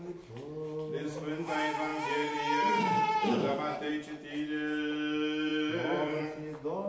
Botez, Largu
Botez=Baptism by the Rumanian Orthodox
Romania